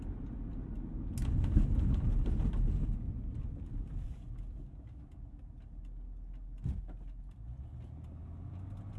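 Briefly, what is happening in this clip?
Cabin sound of a 1973 Mercedes-Benz 450SEL's 4.5-litre V8 and road noise while driving.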